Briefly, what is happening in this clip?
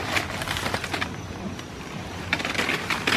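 Leaves and twigs rustling and crackling in several bursts as leafy branches are pushed and handled close to the microphone.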